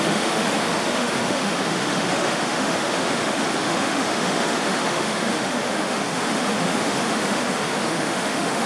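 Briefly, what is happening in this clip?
River rapids in high spring water, rushing and churning with a loud, steady roar of white water.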